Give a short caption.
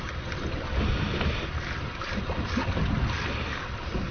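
Wind buffeting the microphone over the steady wash of open water against a small boat's hull: an even hiss with an uneven low rumble.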